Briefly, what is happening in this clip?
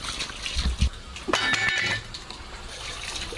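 Tap water running and splashing as raw legs of lamb are rinsed under a kitchen faucet, with a few knocks from the meat being handled.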